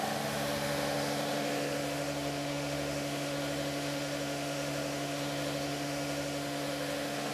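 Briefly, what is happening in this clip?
Yanmar 3TNE82A three-cylinder diesel engine of a John Deere 3215B fairway mower running steadily at idle.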